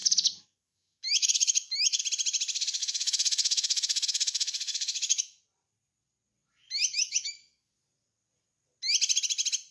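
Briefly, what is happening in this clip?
Caged cucak kinoi, a leafbird, singing in bursts.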